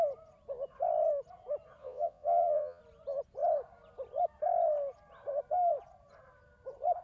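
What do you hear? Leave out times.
Spotted dove cooing.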